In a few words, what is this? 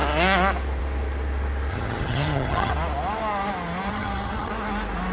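motorcycle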